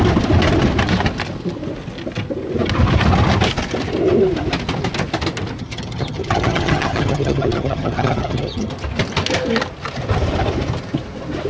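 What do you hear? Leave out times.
Domestic pigeons cooing in a loft, with several louder bursts of noise.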